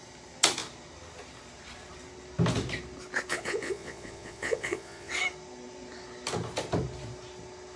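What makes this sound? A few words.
door knock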